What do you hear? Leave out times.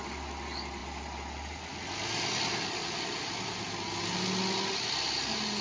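Old diesel forklift engine running steadily.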